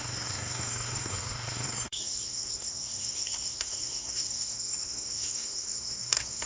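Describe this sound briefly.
A steady, high-pitched drone of forest insects, with scattered rustles and sharp snaps from fruit clusters and twigs being picked.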